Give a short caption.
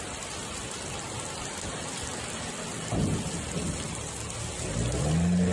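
Heavy rain falling steadily on pavement.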